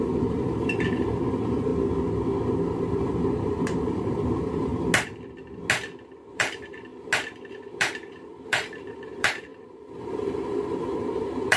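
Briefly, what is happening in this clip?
Hand-forging a red-hot railroad spike on an anvil.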